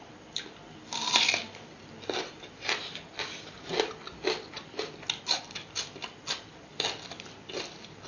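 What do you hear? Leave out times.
Close-up eating sounds: crunching and chewing mouthfuls of rice with fried bitter gourd and dried fish, with fingers working the rice on a steel plate.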